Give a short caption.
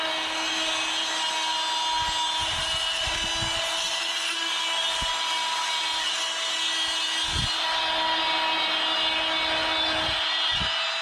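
Light handling clicks and knocks.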